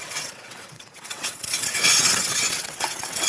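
Small metal shelf hardware (brackets and fittings) clinking and jangling as it is poured out of a plastic bag into cupped hands, with a few light clicks at first and a dense clatter through the second half.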